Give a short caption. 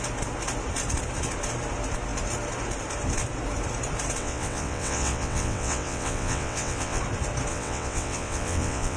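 Electric arc welding on a large spiral steel pipe: the arc crackles and sizzles steadily, with many fine pops.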